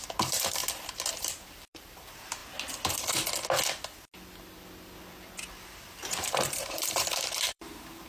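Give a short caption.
Plastic-wrapped wax melt packs and a clear plastic clamshell being handled and set into a plastic storage tub.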